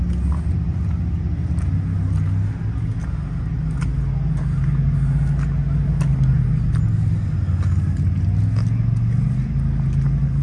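Vehicle engine idling steadily, its low pitch drifting slowly up and down, with scattered sharp clicks.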